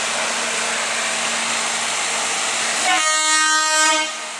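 Matheran narrow-gauge toy train running with a steady rushing noise, then its locomotive horn sounding one steady blast of just over a second about three seconds in.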